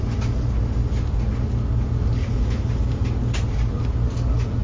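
Steady low rumble, with scattered light clicks and taps from handling an 18-inch woofer while its paper gaskets are lined up on the frame.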